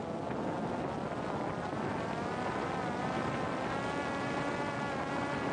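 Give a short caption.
Parrot Disco fixed-wing drone's electric motor and pusher propeller in flight.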